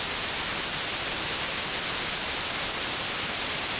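Loud, steady static hiss, an even white noise on the audio track with no other sound standing out of it.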